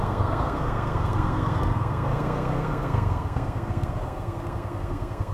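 Small motorcycle engine running under way, with wind noise on a helmet-mounted microphone. The engine note rises and falls about halfway through, then runs quieter as the bike slows toward a junction.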